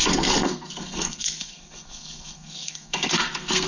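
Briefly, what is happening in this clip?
Small ratchet with a 1/2 socket clicking in quick runs as it undoes the two bolts holding the go-kart's rear brake to its mounting.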